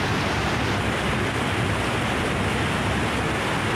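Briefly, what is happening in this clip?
Mountain stream rushing over boulders in small white-water cascades.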